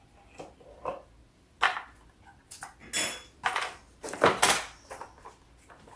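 Cardboard packaging being handled: a few irregular scrapes, knocks and rustles as small cardboard boxes are lifted and moved.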